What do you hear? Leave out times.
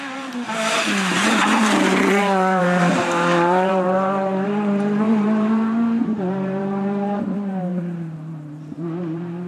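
Rally car engines revving hard as the cars drive the stage, the pitch climbing and dropping again and again through gear changes and lifts. The loudest passes come in two stretches.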